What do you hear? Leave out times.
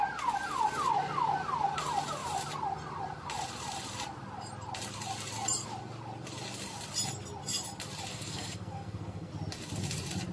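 Stick arc welding on a swing arm.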